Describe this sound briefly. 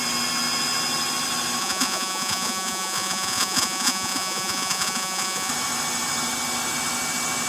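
Frigidaire Gallery front-load washer (GLTF1670AS1) in its final spin: a steady, jet-like whine over a rushing hum.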